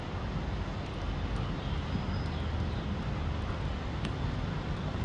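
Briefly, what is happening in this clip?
State Railway of Thailand diesel railcar approaching slowly, its diesel engine running with a steady low rumble.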